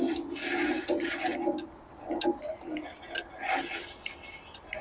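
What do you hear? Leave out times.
Benford dumper's diesel engine being turned over slowly by hand with a wrench on the crankshaft nut: irregular rubbing, scraping strokes with light clicks, and a slight grinding that the owner puts down to the flywheel touching something. The engine turns with no resistance, which the owner fears means it has no compression.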